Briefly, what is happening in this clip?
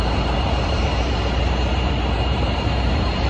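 Siemens SC-44 Charger diesel-electric locomotive standing with its engine running.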